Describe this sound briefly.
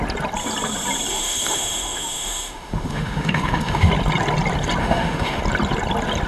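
Scuba diver breathing through a regulator underwater.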